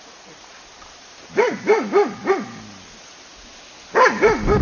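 A dog on a leash barking in two quick series of about four barks each, barking toward the white-clad 'ghost' figures of a temperament test. A low rumble sets in near the end.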